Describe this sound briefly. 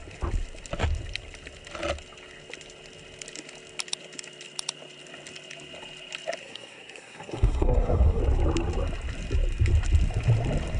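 Water heard through an underwater camera housing as a spearfisher swims: low, muffled rushing and sloshing with scattered clicks.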